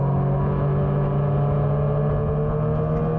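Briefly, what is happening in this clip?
Onboard sound of a Mazda MX-5 race car's four-cylinder engine at racing speed.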